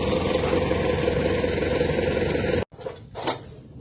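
Tractor diesel engine idling steadily, then cutting off abruptly about three seconds in; a single sharp click follows a moment later.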